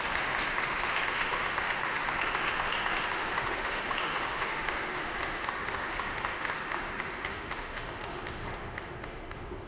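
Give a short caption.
Audience applauding: many people clapping, starting suddenly, holding steady.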